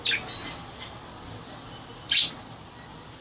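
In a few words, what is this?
budgerigar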